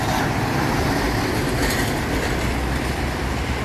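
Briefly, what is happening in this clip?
City traffic on an avenue with urban buses passing, engines running.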